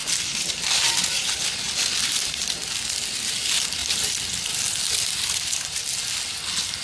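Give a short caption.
A small wood fire being lit: dry leaves and thin kindling crackle irregularly as they catch, with rustling as dry leaves are handled and fed into the flame.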